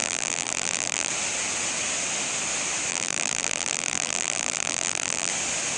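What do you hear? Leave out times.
Small waterfall cascading over rocks.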